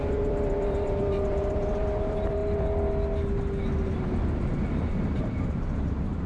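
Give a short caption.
BMW E36 320i's 2.0-litre straight-six heard from inside the cabin under power.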